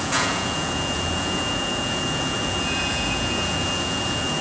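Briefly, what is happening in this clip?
Plasma torch of a Whitney 3700-ATC punch/plasma combo, fed by a 200-amp Hypertherm HT2000, cutting sheet metal.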